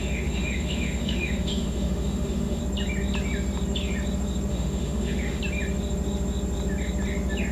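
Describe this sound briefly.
Insects calling outdoors.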